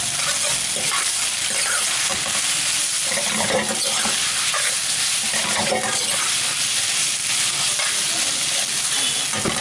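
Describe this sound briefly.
Chowmein noodles frying in a steel wok with a steady sizzle. A steel ladle stirs and tosses them, clinking and scraping against the pan again and again, as the sauces and spices are mixed in at the last stage of cooking.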